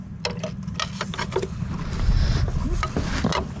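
Scattered light clicks and knocks of metal tools and engine parts being handled, as a diesel fuel pumping unit is worked against the wiring harness, over a low steady hum.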